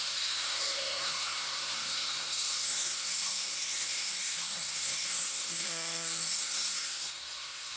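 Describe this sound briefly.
Electric angle grinder running with a steady whine, its disc grinding bolt heads round so they cannot be unscrewed.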